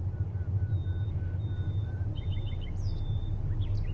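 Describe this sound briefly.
Small birds chirping and whistling over a steady low hum.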